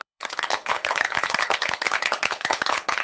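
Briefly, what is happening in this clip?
Applause.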